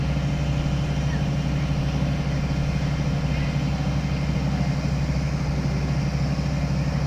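Fire engine's diesel engine running at a steady speed, driving the pump that feeds the deck gun's high stream of water.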